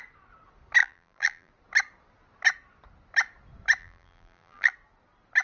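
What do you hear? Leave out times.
Female green junglefowl calling.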